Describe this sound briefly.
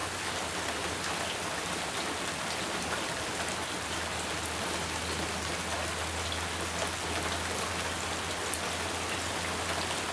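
Steady rain falling: an even hiss with scattered sharp ticks from individual drops.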